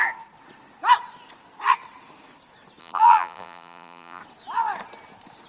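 A small dog barking: five sharp single barks at uneven intervals, each rising and falling in pitch.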